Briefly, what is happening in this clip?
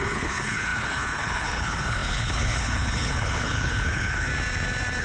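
IAME KA100 100cc two-stroke kart engine at racing speed, its pitch climbing steadily on each straight and dropping sharply off throttle under braking for the corners, several times over.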